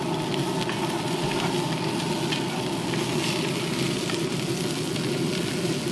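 Diced potatoes sizzling in a cast-iron Dutch oven on a grill, stirred with a wooden spoon that scrapes against the pot now and then. A steady low hum runs underneath.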